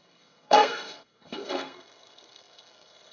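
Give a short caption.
Masala gravy bubbling and sizzling faintly in a heavy kadai.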